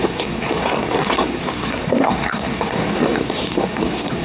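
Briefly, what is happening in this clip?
Close-miked biting and chewing of a flatbread-wrapped snack, with many short, crisp crunches at an irregular pace.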